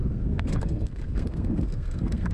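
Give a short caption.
Mountain bike riding down a rough trail. Wind on the microphone and the tyres on dirt and rock make a steady rumble, and the chain and frame clatter with dense, irregular knocks over the bumps.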